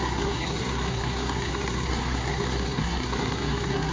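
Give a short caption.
Gasoline engine of a portable band sawmill running steadily at speed while the saw head is pushed through a log.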